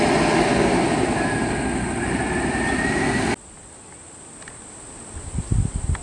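Large passenger buses driving past at close range: steady engine and road noise with a faint rising whine. It cuts off suddenly about three seconds in, leaving a much quieter background with irregular low knocks near the end.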